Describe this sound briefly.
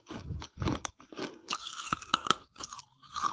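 Close-miked chewing: a hard, brittle piece is bitten off and crunched between the teeth again and again, with sharp, irregular crunches all through, right at a clip-on microphone held at the mouth.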